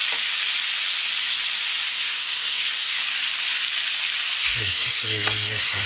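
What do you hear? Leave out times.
Blackened cobia fillets frying in a hot pan on medium-high heat: a steady sizzle.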